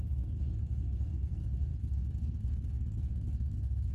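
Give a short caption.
Twin-turbo LS3 V8 of a 1971 Chevelle restomod idling steadily, a deep, even low rumble.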